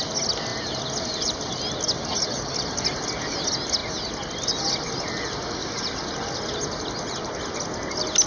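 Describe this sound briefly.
Male black francolin calling.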